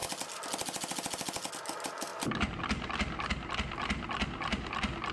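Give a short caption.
Power hammer pounding a hot forge-welded stainless san mai billet in a rapid, even train of blows, drawing it out.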